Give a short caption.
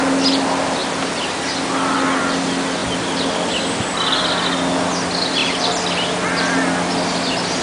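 Small songbirds chirping and singing on and off in the background, faint, with a steady low hum underneath.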